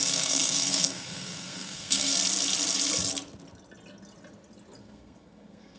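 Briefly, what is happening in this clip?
Kitchen faucet running a steady stream into a stainless steel sink.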